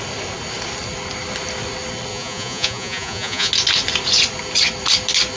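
Small clicks and scraping of an Audio-Technica ATR3350 lavalier mic's battery housing being handled and screwed back together after an LR44 battery is slipped in. Only faint ticks at first, then a quick run of sharp clicks and scrapes in the last two seconds.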